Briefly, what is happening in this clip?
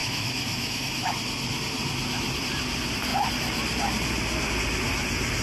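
Steady high-pitched chorus of cicadas buzzing in the summer scrub, with about six short, falling animal calls scattered through it.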